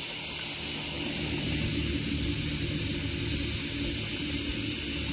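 A steady hiss of food cooking over a fire, with a low rumble underneath.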